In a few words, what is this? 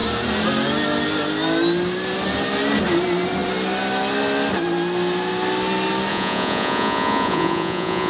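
race car engine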